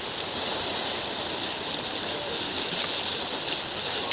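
Small sea waves lapping and splashing against shoreline rocks: a steady watery wash with a few faint ticks.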